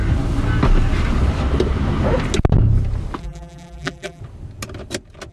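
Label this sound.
car door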